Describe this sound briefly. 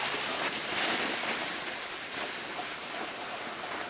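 Snowboard sliding over packed snow, a steady scraping hiss that starts suddenly and fades away gradually as the board moves off.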